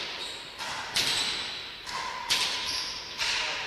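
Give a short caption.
A rally of rackets: the hard ball cracks off the rackets, front wall and floor in quick succession, each hit ringing and echoing through the enclosed court.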